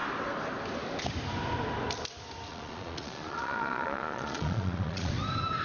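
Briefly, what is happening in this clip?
Kendo bout: bamboo shinai clacking together in sharp knocks, with drawn-out kiai shouts from the fencers and low thumps, over the chatter of a busy sports hall.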